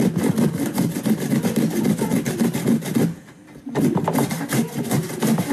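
Cucumber being grated on a stainless steel box grater: rhythmic rasping strokes at about four a second, with a brief pause a little past three seconds in.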